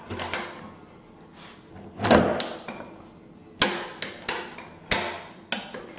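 Metal slide-bolt latch on a restroom stall door being worked back and forth, giving a string of sharp metallic clacks, with a longer, louder rattle of the bolt and door near the middle.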